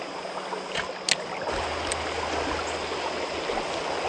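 Shallow river current flowing steadily, with a sharp click a little over a second in and a fainter click about two seconds in.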